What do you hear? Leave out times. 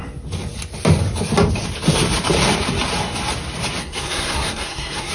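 White PVC drain fitting handled and twisted into place on the condensate outlet.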